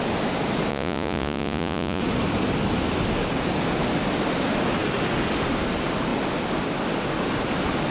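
Surf breaking and washing around the shore, with wind buffeting the microphone: a steady rush of noise, heaviest in the low end.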